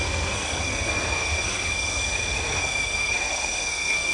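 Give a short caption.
Jet engines of taxiing fighter aircraft, a steady high whine over a rumble.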